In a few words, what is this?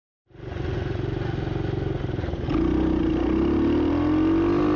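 quad bike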